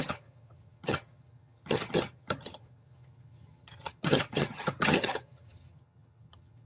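Fabric being handled and moved about at a sewing machine: irregular rustles and clicks, a few at a time, with a low steady hum underneath. The machine is not stitching.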